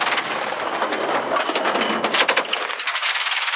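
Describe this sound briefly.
Long, rapid bursts of automatic fire from a truck-mounted twin-barrel anti-aircraft gun, shot after shot with hardly a gap.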